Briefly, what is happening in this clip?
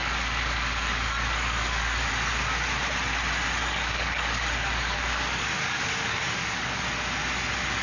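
Terex backhoe loader's diesel engine running steadily under load while its backhoe digs soil.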